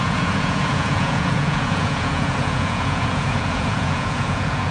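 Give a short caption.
Shantui crawler bulldozer's diesel engine running steadily under load as it pushes dirt.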